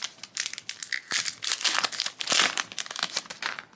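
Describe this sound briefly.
Foil wrapper of a Sorcery: Contested Realm trading-card booster pack being torn open and handled, a dense run of crinkling and crackling.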